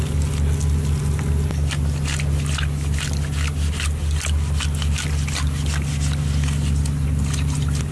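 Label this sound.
mud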